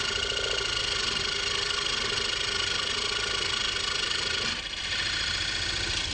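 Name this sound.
power tool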